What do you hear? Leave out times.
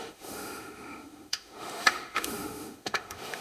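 Torque wrench and socket tightening clutch pressure-plate bolts to 35 foot-pounds.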